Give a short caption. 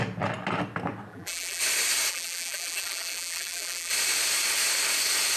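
Aluminium stovetop pressure cooker letting off steam.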